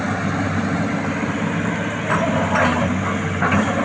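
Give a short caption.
Sany SY215C hydraulic excavator's diesel engine running steadily under load as it digs, with repeated sharp metal clanks and knocks from the bucket and boom working, several coming in quick clusters.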